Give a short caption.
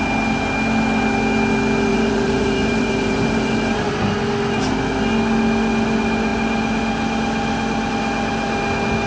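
Volvo EC300 excavator's diesel engine and hydraulics running steadily, with a thin high whine over the engine tone, while the cab is raised and tilted on its hydraulic arm.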